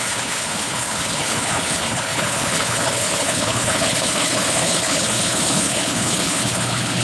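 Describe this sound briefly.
Crown Komodo CTC 750 tractor's diesel engine running steadily under load while its rear rotary tiller churns wet paddy mud.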